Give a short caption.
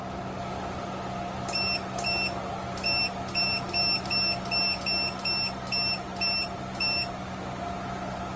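Touch-panel control of a wall-mounted DC air conditioner beeping.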